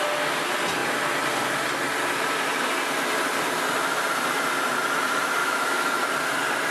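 Acme-Gridley RA6 six-spindle automatic screw machine running under power: a steady mechanical whirr of spindles and slides with a faint whine in it.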